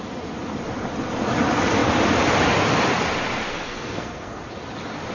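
Ocean surf: a wave swells and washes in, loudest about two to three seconds in, then draws back, with the next one building near the end.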